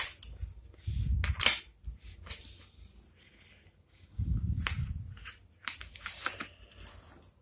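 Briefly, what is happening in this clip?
Small wooden puzzle pieces clicking and clacking against each other and a wooden tray as they are picked up and fitted in, a scatter of sharp clicks. Four dull low thumps come in between.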